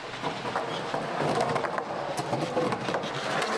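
Skateboard wheels rolling on concrete up to a waxed concrete curb, then the deck sliding along the curb edge in a backside boardslide. Many small clicks run through it, with a sharp clack near the end.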